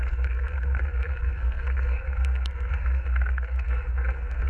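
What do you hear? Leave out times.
Mountain bike rolling fast over a wet, muddy trail: a continuous heavy rumble of wind buffeting the camera microphone over tyre noise through mud and puddles, with scattered short clicks and rattles.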